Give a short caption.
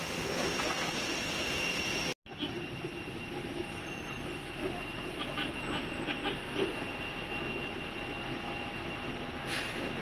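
Steady jet airliner noise: a continuous rushing hum with a thin, steady high-pitched whine.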